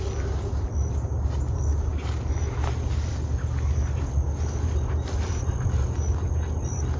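Outdoor ambience: a steady low rumble on the microphone, with an insect making a faint short high chirp about every three-quarters of a second.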